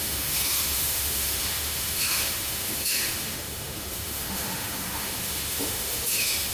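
Steady background hiss, with a few brief, soft, high-pitched rustles spread through it.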